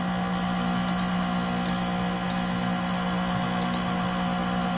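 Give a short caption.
Steady, very loud fan hum from a Macintosh SE's cooling fan, which the owner believes is abnormal. A few light mouse-button clicks sound over it as the file list is scrolled.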